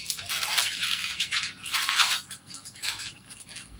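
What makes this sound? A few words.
plastic bag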